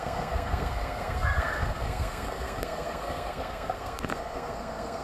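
Outdoor ambience by a pond: wind rumbling on the microphone over a steady hiss, with two short high chirps, one about one and a half seconds in and one near the end, and a single sharp click midway.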